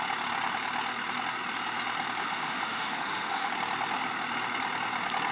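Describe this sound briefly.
CLAAS Talos 240 tractor's diesel engine running steadily while it pushes soil with a front dozer blade, growing gradually louder as it comes closer.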